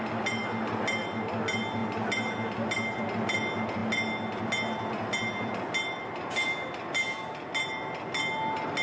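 Diesel locomotive's bell ringing steadily, about three strikes every two seconds, over the low running of the locomotive's engine as it creeps past. A faint steady whine comes in during the second half.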